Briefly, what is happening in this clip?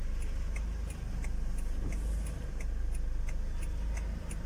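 Car cabin noise: the engine idles low and steady with a faint regular ticking.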